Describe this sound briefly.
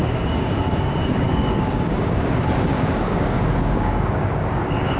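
City road traffic running steadily.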